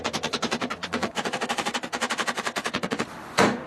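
Hammer tapping a wood block to drive a snowmobile slider onto the skid rail: a fast, even run of sharp taps, about a dozen a second, then two heavier knocks near the end.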